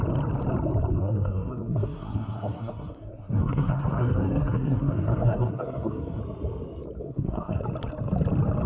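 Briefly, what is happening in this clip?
Muffled underwater water noise, a continuous low rumble with brief dips, heard through the waterproof housing of a camera carried by a swimming spearfishing freediver.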